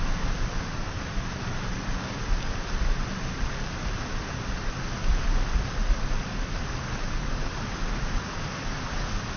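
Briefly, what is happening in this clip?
Steady outdoor ambient hiss, like distant running water, with a few brief low rumbles.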